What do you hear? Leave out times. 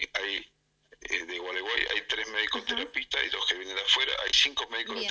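Speech over a telephone line: one voice talking steadily.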